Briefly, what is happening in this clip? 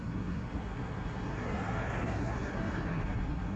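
Road traffic.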